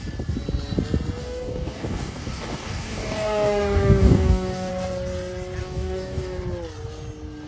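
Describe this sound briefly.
Radio-controlled model airplane flying overhead.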